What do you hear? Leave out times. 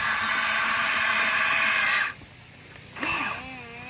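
Small electric gear motors of a Huina remote-control toy excavator whining as the excavator works its arm and bucket and turns.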